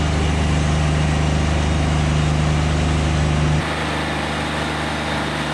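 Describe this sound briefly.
Wood-Mizer hydraulic bandsaw mill running steadily as its saw head takes the first skim cut along a pine log.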